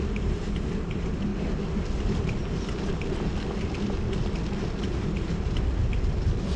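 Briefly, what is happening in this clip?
Strong wind buffeting a GoPro 10's microphone while cycling, a steady heavy low rumble that the camera's wind-noise suppression does not take out, with faint light ticking over it.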